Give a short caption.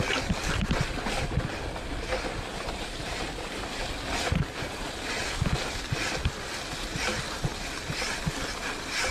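Mountain bike riding over rough trail: a steady rushing noise with irregular knocks and rattles from the bike taking bumps.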